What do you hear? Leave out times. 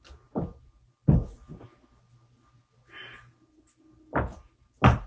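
Someone banging hard, a string of loud knocks.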